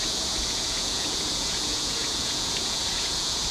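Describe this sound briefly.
Steady, high-pitched chorus of insects going on without a break.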